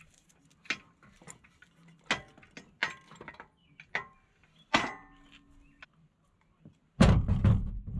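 Metal clanks and knocks, one ringing briefly, as the hydraulic ram is unpinned and pulled off a steel engine hoist. In the last few seconds a loud low rumble takes over.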